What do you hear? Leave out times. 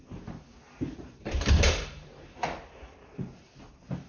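A white panel closet door being unlatched and swung open.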